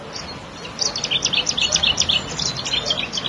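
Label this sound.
bird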